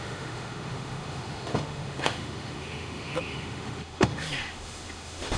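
Car engine idling with a steady low hum while a car door is opened and shut as someone gets into the cab: a few light clicks, a sharp knock about three and a half seconds in, then a heavy thump near the end.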